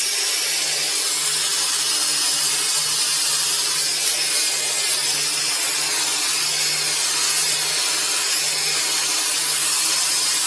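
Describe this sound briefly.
Electric drain-cleaning machine running, its motor spinning a cable inside a clogged horizontal apartment drain pipe to clear the blockage.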